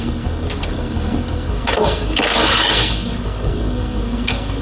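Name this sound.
impact wrench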